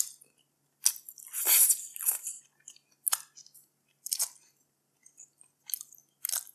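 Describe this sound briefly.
Close-miked eating sounds of a person chewing soft grilled stingray and steamed rice: wet chewing, lip smacks and mouth clicks, coming in quick irregular bursts with brief pauses.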